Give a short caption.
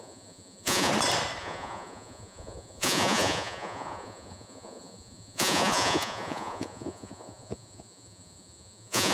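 SKS rifle firing 7.62x39 mm Tula commercial ammunition.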